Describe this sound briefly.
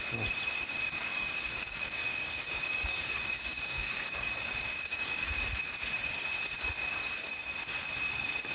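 Chorus of night insects: several shrill tones held steady, with a fast pulsing trill above them.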